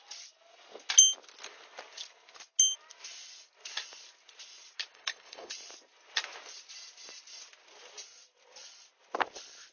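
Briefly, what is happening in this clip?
Ratchet and socket on a long extension backing out intake manifold bolts: repeated short bursts of ratchet clicking with the metallic clink of tools and bolts, and a single heavier knock late on.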